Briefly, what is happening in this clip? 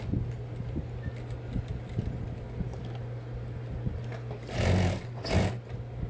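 Table-mounted industrial sewing machine running, its motor humming steadily.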